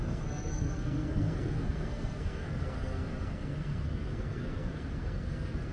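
Steady low rumble of city street noise, with no single event standing out.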